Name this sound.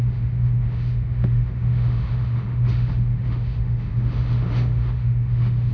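sponge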